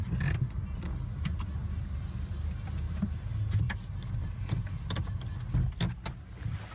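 Low steady rumble of a car heard from inside its cabin, with scattered sharp clicks and knocks, the loudest about six seconds in.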